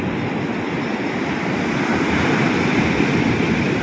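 Sea surf breaking and washing up the beach in a steady rush, swelling a little about two seconds in.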